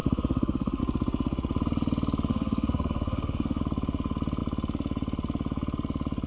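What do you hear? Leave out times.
Yamaha WR250R's single-cylinder four-stroke engine running steadily at low revs in low gear while the bike is ridden as slowly as possible through a cone course.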